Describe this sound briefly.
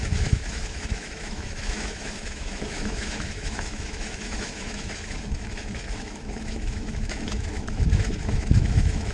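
Mountain bike tyres rolling fast over dry fallen leaves on a dirt trail: a continuous crackling rustle, with a low rumble of wind on the microphone.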